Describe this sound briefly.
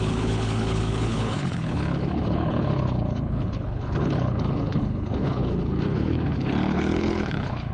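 Yerf-Dog go-kart's stage 4 Wildcat 223cc single-cylinder engine running hard under load.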